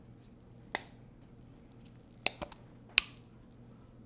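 Sharp plastic clicks from the snap cap of a plastic ranch dressing bottle being opened: one about a second in, then two close together and a last one soon after.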